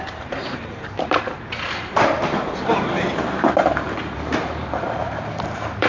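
Sparse light knocks and scuffs of a skateboard and footsteps on concrete steps. The two clearest knocks come a little after a second in and near four seconds.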